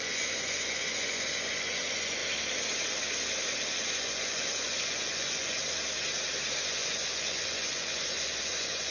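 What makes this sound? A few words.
pressure washer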